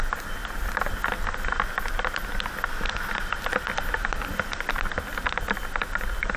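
Raindrops striking close to the microphone as many sharp, irregular taps, over a steady hiss of rain and wet road and a low steady rumble underneath.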